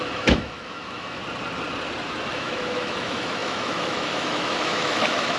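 The 2001 Mercedes-Benz CLK320's V6 engine idling steadily, with a single sharp thump about half a second in as the car's door is shut.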